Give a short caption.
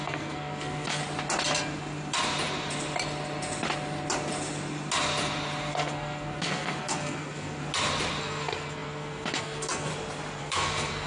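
Automatic metal bar cutting machine running with a steady hum.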